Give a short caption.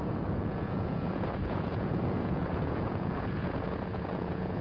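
Snowmobile engine running at low revs.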